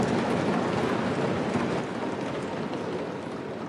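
Applause from many people in a large chamber: a dense patter that dies away.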